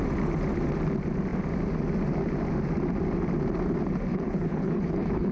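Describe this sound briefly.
Steady, unbroken rumble of a motorcycle riding along at a slow, even pace: its engine and wind on the handlebar-mounted camera, with traffic alongside.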